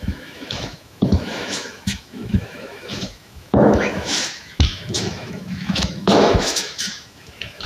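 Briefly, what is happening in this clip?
Slow, uneven walking on crutches across a bare wooden floor: the crutch tips, a high-heeled pump and a sandal knock and thud on the boards one after another, with a few louder knocks along the way.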